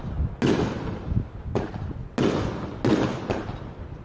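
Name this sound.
firework cake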